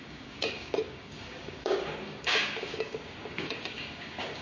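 Handling noise: about half a dozen irregular clicks, knocks and rustles, one of them a longer scrape about halfway through.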